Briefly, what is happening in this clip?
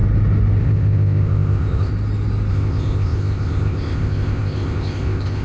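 Car interior noise while driving: a steady low rumble of engine and tyres on the road.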